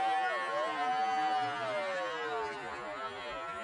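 A shofar sounding one long held note. About half a second in the note wavers, then it slides slowly down in pitch and dies away about three seconds in.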